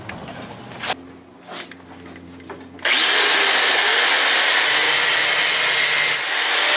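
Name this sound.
angle grinder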